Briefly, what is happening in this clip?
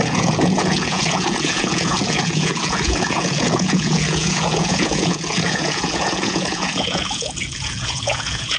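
Running water pouring and splashing over cucumbers in a metal basin as they are washed and stirred by hand. The splashing changes character a few times.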